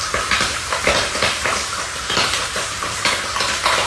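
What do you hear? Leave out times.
Kitchen clatter: utensils, pots and dishes knocking again and again at an uneven pace, over a steady hiss.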